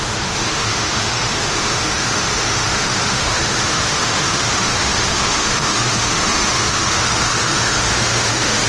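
Hoop house ventilation fan running on its low setting, a steady rush of air, pulling air through the greenhouse to cool it.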